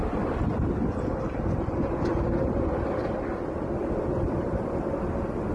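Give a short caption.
Wind buffeting the phone microphone over idling traffic at an intersection, with the distant drone of ARCA stock cars running on the speedway.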